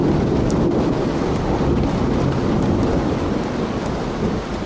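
Rain falling with a rolling rumble of thunder that swells at the start and slowly dies away.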